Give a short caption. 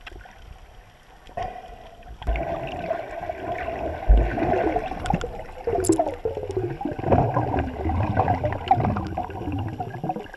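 Muffled underwater water noise picked up by a submerged GoPro.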